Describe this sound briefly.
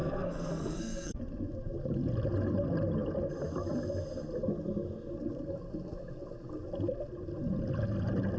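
Underwater camera sound of a scuba diver's regulator breathing.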